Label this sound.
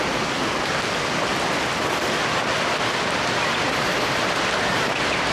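ambient noise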